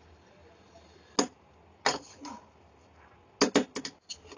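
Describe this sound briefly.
Spatula knocking against a pan and scraping through cooked biryani rice as it is mixed: a handful of sharp clinks.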